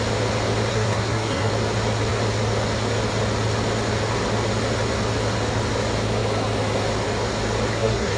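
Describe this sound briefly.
Cessna 152's Lycoming O-235 four-cylinder engine and propeller droning steadily in flight, with a constant rush of air noise.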